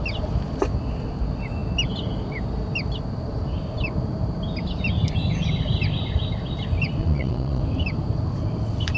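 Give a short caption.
Small birds chirping.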